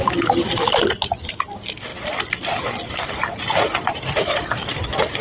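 Hands squeezing and crumbling sand-cement in a bowl of muddy water: irregular wet squelches and gritty crackles, with a cluster of louder crackles about a second in.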